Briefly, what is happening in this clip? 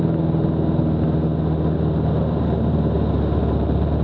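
Van's RV light aircraft's piston engine and propeller droning steadily, heard from inside the cockpit, the low hum shifting slightly a few times.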